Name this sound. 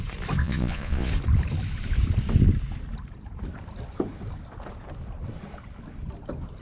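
wind and water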